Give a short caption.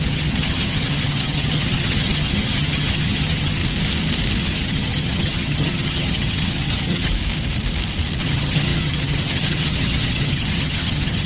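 A car driving on the highway.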